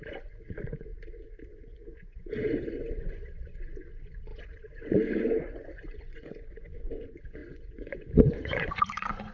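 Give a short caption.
Underwater action-camera audio in a river: muffled gurgling.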